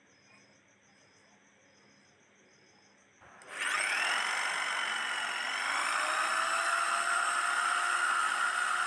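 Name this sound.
electric drill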